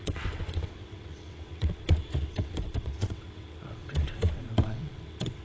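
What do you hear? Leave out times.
Computer keyboard keystrokes: irregular clusters of key clicks as a short terminal command is typed, with a faint steady hum underneath.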